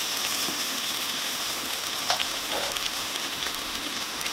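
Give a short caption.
Chicken pieces dropped into hot oil with chillies and lemongrass in a wok, sizzling faintly.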